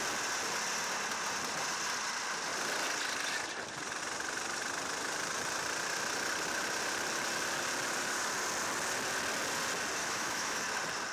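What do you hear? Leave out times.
Go-kart engine running hard, rising and falling in pitch as the throttle is opened and lifted, under a steady heavy rush of noise.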